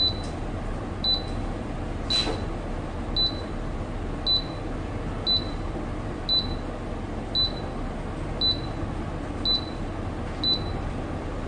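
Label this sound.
air conditioner beeper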